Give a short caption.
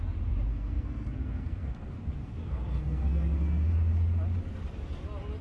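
A moving bus heard from inside the cabin: a heavy low rumble of engine and road noise that swells and eases.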